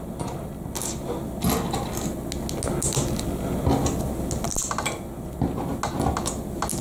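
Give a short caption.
Plastic LEGO bricks being handled and pressed together, with pieces set down on a wooden table: irregular sharp clicks and light clatter.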